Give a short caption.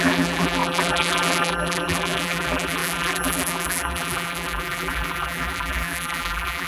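Diesel railcar passing through a level crossing.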